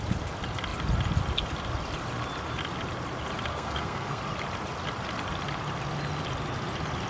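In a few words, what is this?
ambient noise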